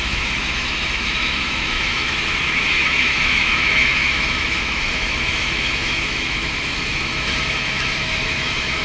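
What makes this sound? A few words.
airport machinery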